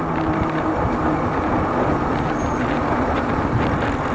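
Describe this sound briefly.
Wind rushing over a bicycle-mounted camera's microphone while riding in city traffic, mixed with tyre-on-road and car engine noise.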